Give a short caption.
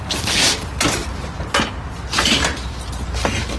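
A screwdriver clicking and knocking against a torch-cut window in a rusted exhaust pipe, prying the cut pieces out: short, irregular clicks.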